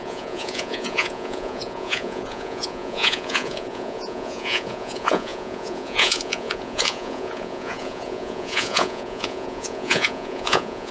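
Paper handling: scattered soft rustles and taps as the pages of a paper wall calendar are leafed through, with a sharper snap about halfway through. A steady low hum runs underneath.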